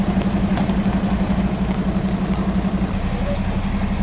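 A motor engine idling steadily, a low even hum with a fast regular pulse.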